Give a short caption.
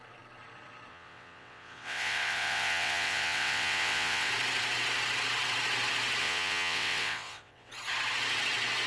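Drill press running with a hole saw cutting a round hole through a wooden block.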